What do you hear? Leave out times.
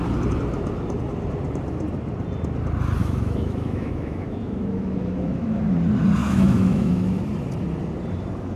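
City road traffic: a steady stream of cars and motorcycles, with several vehicles passing close at intervals.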